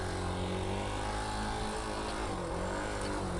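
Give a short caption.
Hero XPulse motorcycle's single-cylinder engine being ridden off-road, revving up and down with the throttle so its pitch keeps rising and falling.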